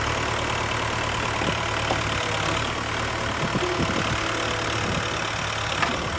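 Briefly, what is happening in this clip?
Caterpillar 416 backhoe loader's diesel engine idling steadily.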